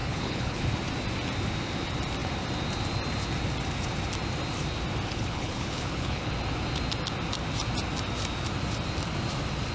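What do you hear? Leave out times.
A beaver chewing tree-sapling leaves right at the microphone, its teeth making many quick, sharp crunches and clicks over a steady low background rumble. A faint steady high whine sits behind it.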